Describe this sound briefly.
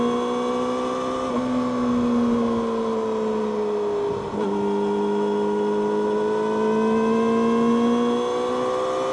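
Yamaha YZF-R6 inline-four running through an Akrapovic megaphone slip-on exhaust while riding. The engine note rises and falls with the throttle, with a few sudden steps in pitch at the gear changes.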